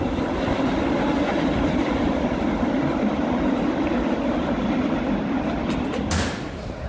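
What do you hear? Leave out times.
Berlin U-Bahn train of the U5 running along the platform.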